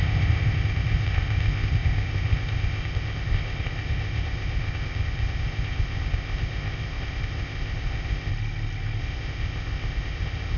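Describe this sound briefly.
Light aircraft's engine idling on the ground, a steady low muffled rumble picked up through a wing-mounted GoPro housing.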